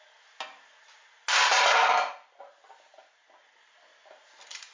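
Crumpled aluminium beer can catch can being handled and pulled off a minimoto: a sharp click, then a loud crinkling rattle of thin metal lasting under a second, followed by a few light taps.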